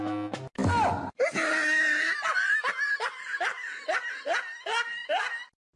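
A person laughing hard in a long run of rhythmic bursts, about two to three a second, with a hiss behind it. The laughter stops about a second before the end.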